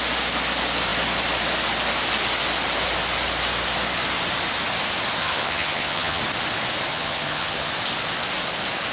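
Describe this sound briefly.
Torrential rain pouring down onto a flooded street, a loud steady hiss.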